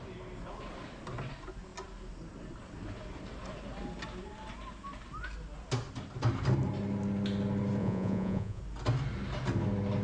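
A metal tyre lever clicks and scrapes against a spoked motorcycle rim as the Shinko E270 tyre's bead is levered on. About seven seconds in, the tyre changer's electric motor starts a steady hum as it turns the wheel. It stops briefly near the end, then starts again.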